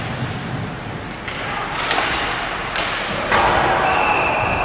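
Ice hockey play in a rink: sharp knocks of puck and sticks against the boards a few times. About three and a half seconds in the noise rises, and a referee's whistle blows one long steady note near the end, stopping play.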